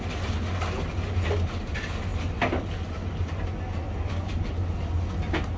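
Steady low background hum with a few light clicks and knocks, one clearer knock a little under halfway through, as boiled lamb heads are picked apart by hand on a steel tray.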